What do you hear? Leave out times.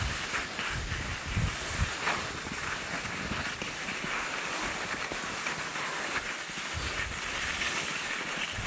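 Skis hissing and scraping over groomed snow, with wind buffeting the GoPro's microphone in low rumbling gusts.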